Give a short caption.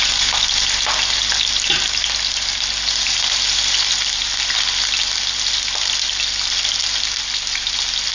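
Sliced onions frying in hot oil: a steady crackling sizzle that slowly eases off, with a few faint clicks.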